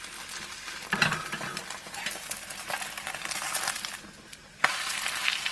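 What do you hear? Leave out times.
Egg sizzling in a ceramic-coated frying pan on a gas hob, with a wooden spatula scraping and knocking against the pan as the thin egg sheet is turned.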